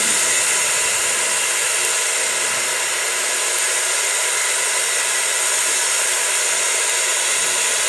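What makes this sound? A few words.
hiss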